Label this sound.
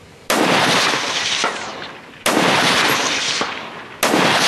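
rifle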